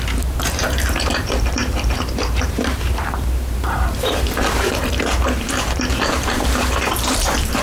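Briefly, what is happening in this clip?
Close-miked wet chewing and slurping of saucy noodles (ramen and glass noodles in a thick, spicy rose-sauce braised chicken), a dense run of small wet smacks and clicks over a steady low hum.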